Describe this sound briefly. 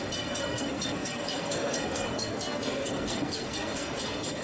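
Intermodal freight train carrying truck trailers on flatcars rolling past at close range: a steady din of steel wheels on rail, with the grade crossing's mechanical bells ringing in an even rhythm.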